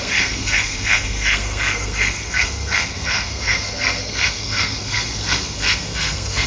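Steam exhaust chuffs from a Hornby OO gauge Rocket model's Zimo MS480F sound decoder, playing the Rocket sound file through its small onboard speaker as the locomotive runs. The chuffs keep a steady beat of about three a second and grow fainter near the end, over a low steady hum.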